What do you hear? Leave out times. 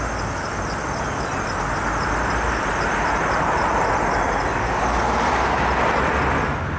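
Trackside outdoor ambience: a steady, high-pitched pulsing trill like insects runs throughout.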